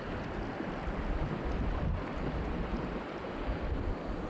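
River current flowing steadily around a kayak, with wind gusting on the microphone in low thumps.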